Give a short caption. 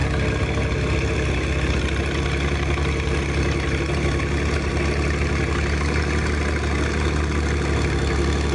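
Antique tractor engine running under load as it pulls a weight-transfer sled.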